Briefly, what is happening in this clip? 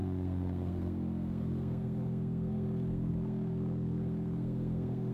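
Drag motorcycle's engine winding down after a pass.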